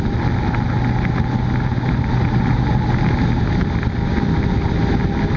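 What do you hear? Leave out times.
Bass boat's outboard motor running steadily at speed, with wind and spray noise over it.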